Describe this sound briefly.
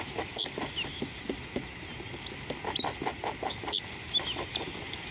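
Wild outdoor soundscape: a steady high insect drone with frequent short high bird chirps.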